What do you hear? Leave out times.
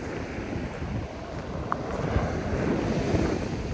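Heavy surf breaking on a sandy beach.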